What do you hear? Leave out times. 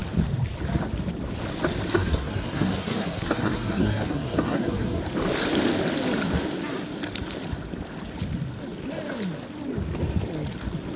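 Wind buffeting the microphone over rushing, slapping sea water as a surfski is paddled hard through small waves, with a splash each time a paddle blade strikes and pulls through the water.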